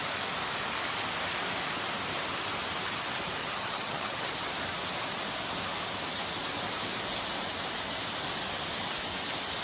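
Small waterfall splashing onto rocks into a shallow pool: a steady rush of falling water.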